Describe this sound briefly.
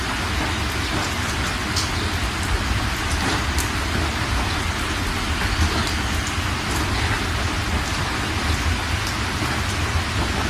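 Heavy rain pelting the windshield and roof of a moving car, heard from inside the cabin, over a steady low rumble of the car on the wet road.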